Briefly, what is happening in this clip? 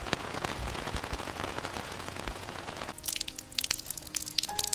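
Heavy rain falling in a steady hiss.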